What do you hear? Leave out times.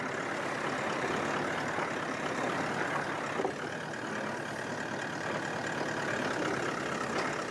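Toyota Land Cruiser VDJ79's twin-turbo V8 diesel engine running at low revs as the truck crawls slowly over rocks. The sound is steady.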